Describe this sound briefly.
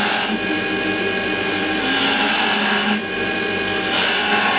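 Axminster wood lathe running with a steady motor whine while a narrow turning chisel cuts into a spinning wooden candlestick blank.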